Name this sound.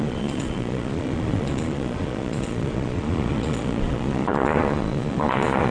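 mouse click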